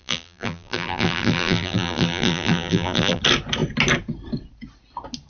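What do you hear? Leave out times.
Rapid light clicking and rattling as a plastic knob is spun onto a T-bolt fitted through a wooden handscrew clamp, with a few sharper knocks of the parts being handled.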